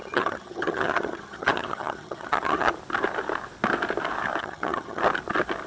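Carp groundbait of pellets, seeds and boilies, wet with molasses, being stirred with a stick in a plastic bucket: a continuous, irregular scraping and rustling of the particles with sharp little clicks.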